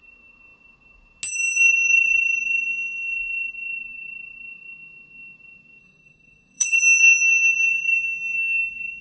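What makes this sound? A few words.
tingsha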